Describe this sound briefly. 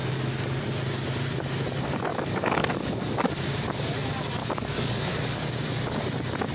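Wind rushing over the microphone on a moving motorcycle, over the steady drone of the motorcycle engine, with a few louder gusts.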